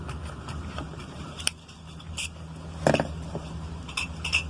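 A few faint clicks and taps of small bottles and packaging being handled, the loudest a little before three seconds in, over a low steady hum.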